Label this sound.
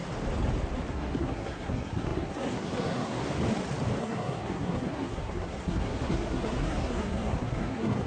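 waves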